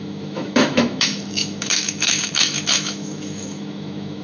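Pepper mill grinding black pepper: a run of about seven short crunchy bursts, roughly three a second, that stops about three seconds in.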